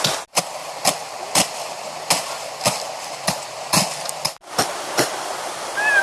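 Machete strokes chopping through weeds and brush, sharp cuts about two a second. A bird chirps briefly near the end.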